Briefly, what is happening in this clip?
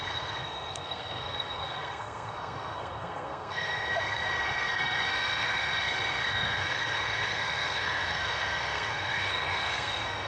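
An approaching diesel-hauled train's wheels squealing on the rails.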